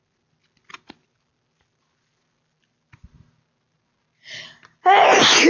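A person sneezing loudly about four and a half seconds in, after a faint breath in, followed by a shorter second burst just before the end.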